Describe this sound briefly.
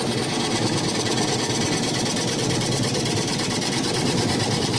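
Wood lathe running while a turning gouge cuts a freshly dug, green sassafras root blank: a loud steady cutting noise over the motor's hum.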